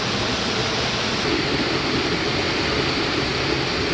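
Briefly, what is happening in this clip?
Steady rushing water, like a flowing creek or cascade.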